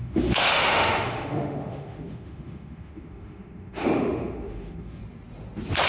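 Baseball bat hitting pitched balls: two loud cracks, about half a second in and near the end, each trailing off over about a second, and a lighter knock about four seconds in.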